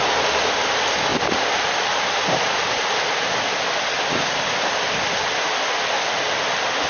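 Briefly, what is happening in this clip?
Heavy rain pouring steadily onto trees and rooftops in a thunderstorm, a dense even hiss with a few faint ticks.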